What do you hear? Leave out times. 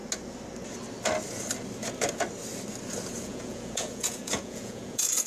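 Hard plastic housing parts of a Danfoss VLT 2800 drive clicking and knocking as they are handled and fitted back together by hand.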